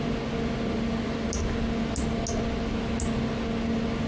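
Four faint computer mouse clicks over a low steady hum.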